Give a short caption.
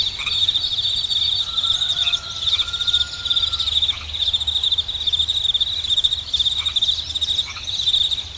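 Steady, high chirring trill of insects running without a break.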